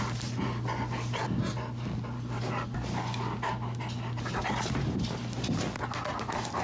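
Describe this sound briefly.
A dog panting close up, breathing in and out steadily.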